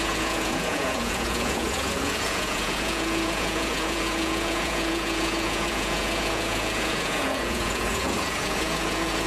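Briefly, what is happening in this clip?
TCM FG25N2S forklift's carbureted engine idling steadily while the steering is worked.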